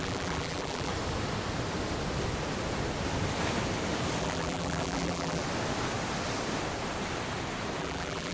Sound of the waves
Zoom H6 +Rode NT4